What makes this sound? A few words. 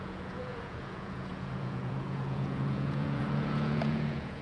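vehicle engine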